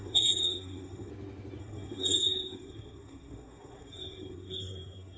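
Small motor scooter engine running as the scooter pulls away, its steady hum fading into the distance, with a few short high chirps over it. The sound cuts off suddenly near the end.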